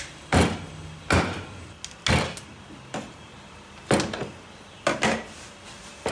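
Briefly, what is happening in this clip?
A meat cleaver chopping through bone-in raw meat onto a plastic cutting board: about a dozen heavy chops at uneven intervals, some in quick pairs.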